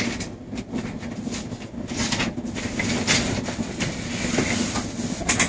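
Handling noise from the phone filming as it is moved closer: soft rubbing and scuffing with a few short hissy brushes and light clicks over a faint steady hum. The bells are not rung.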